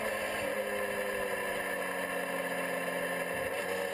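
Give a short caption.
Sport motorcycle engine at speed on a racetrack lap; its note falls while slowing into corners and rises again under acceleration, several times over, with a steady rush of wind over the microphone.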